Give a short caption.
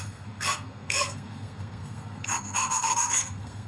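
Hand filing on steel frame tubing.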